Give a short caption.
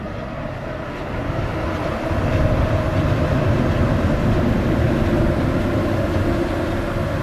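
Rubber-tyred Paris Métro Line 6 train passing along the viaduct overhead.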